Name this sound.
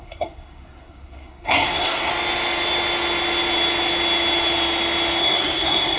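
drill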